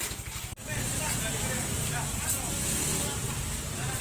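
A small motorcycle engine running at idle, an even low pulsing, with people talking indistinctly over it. The sound drops out briefly under a second in, then the engine rumble and voices carry on.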